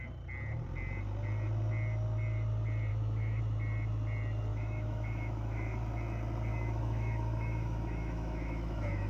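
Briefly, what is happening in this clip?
JCB 3DX backhoe loader's diesel engine running steadily as the machine works over loose soil.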